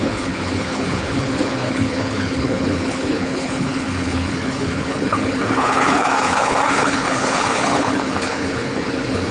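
RC construction machines running with a steady mechanical hum. About five seconds in, a louder rushing noise swells and fades over about two seconds.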